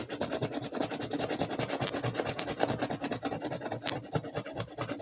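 A coin scratching the latex coating off a paper lottery scratchcard in a quick, continuous run of short rasping strokes.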